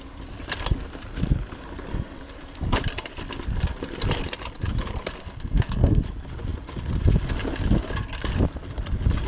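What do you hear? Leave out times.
Giant Talon 3 29er hardtail mountain bike rolling fast over a dirt trail: continuous rattling and clatter from the bike and tyres jolting over roots and bumps, over a steady low rumble.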